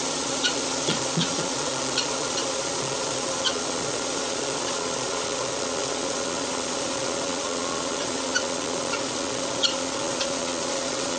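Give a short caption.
Electric posho mill (a hammer mill driven by an electric motor) running steadily while grinding maize into flour: a constant motor hum under a noisy rush, with scattered small ticks.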